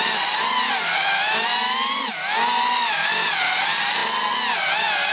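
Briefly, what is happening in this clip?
DJI Snail racing quadcopter's brushless motors and propellers whining in flight, the pitch continually rising and falling with the throttle and dipping briefly in loudness now and then. Heard from on board, with the spinning props right beside the camera.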